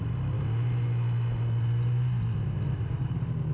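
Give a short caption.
Mountain snowmobile engine, a 2017 Arctic Cat M8 two-stroke, running steadily while towing snow tubes.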